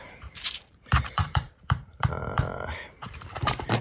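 An irregular series of sharp clicks and light taps, about seven, of small hard items being handled and knocked together.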